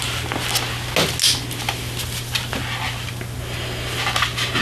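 A hardcover picture book being handed over and its pages handled: a few soft paper rustles and taps, the two loudest close together about a second in, over a faint steady low hum.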